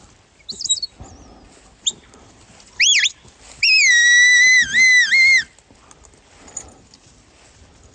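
Handler's herding whistle commands to a working sheepdog: a couple of short high chirps, then two quick rising-and-falling notes about three seconds in, then one long held note with two short dips near its end, lasting nearly two seconds.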